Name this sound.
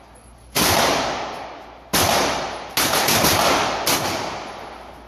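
pistol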